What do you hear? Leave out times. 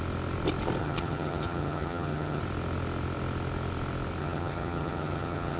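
Low, steady electrical hum with a faint, steady high-pitched whine, broken by a few faint clicks from handling wires on the bench.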